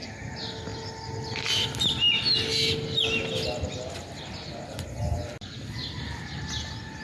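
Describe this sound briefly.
Birds chirping, many short high calls overlapping, with a few sharp clicks.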